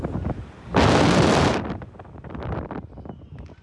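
Wind blasting across the onboard microphone of a Slingshot reverse-bungee ride capsule as it is launched. A loud rush comes about a second in and lasts under a second, with lower gusty buffeting around it.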